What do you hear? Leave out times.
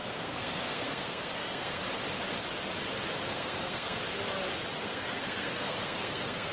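Minoo Falls, a tall waterfall plunging into its pool, making a steady, loud rush of falling water.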